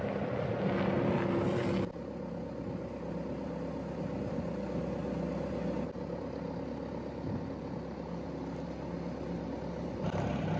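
Bobcat skid-steer loader's engine running steadily. It is louder at first, drops abruptly a little under two seconds in, and comes up again near the end.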